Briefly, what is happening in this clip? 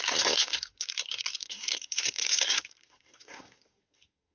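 Cardboard and plastic packaging of a trading-card hanger box being torn open and crinkled by hand, in two long stretches of crackling tearing with shorter bursts between.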